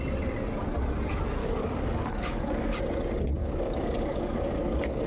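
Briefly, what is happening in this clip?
Jeep Compass diesel engine idling with the loud rumbling ("gad-gad") noise of a failing alternator pulley.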